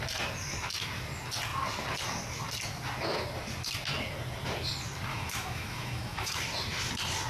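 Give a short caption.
Fingers mixing rice and mashed bhorta on a ceramic plate: faint, irregular soft clicks and squelches of hand and rice against the plate, with quiet gaps between.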